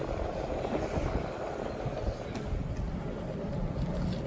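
Skateboard wheels rolling on a concrete floor, a steady low rumble.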